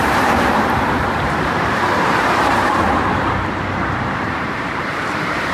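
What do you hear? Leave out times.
Road traffic passing: cars going by one after another in rising and falling swells of tyre and engine noise.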